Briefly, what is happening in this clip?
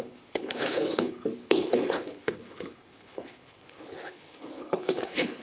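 A metal spatula stirring and scraping thick rice batter around an aluminium pan, in irregular scrapes and knocks against the metal, as the batter cooks into a stiff dough.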